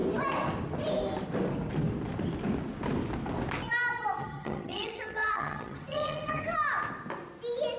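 Many children's and adults' voices chattering at once in a large hall, with scattered knocks and thumps. About three and a half seconds in this gives way abruptly to clearer high-pitched young children's voices, one after another with short gaps.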